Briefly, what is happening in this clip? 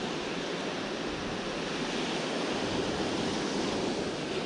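Steady wash of ocean surf on the beach, with wind buffeting the microphone.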